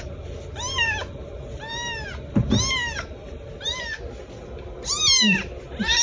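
Very young kitten mewing over and over, thin high-pitched cries about once a second, each rising and then falling in pitch.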